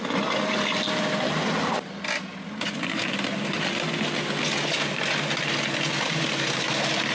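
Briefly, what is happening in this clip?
Schäffer 2445 Nordic HD compact wheel loader's diesel engine running, its pitch rising and falling as the hydraulics work a screening bucket.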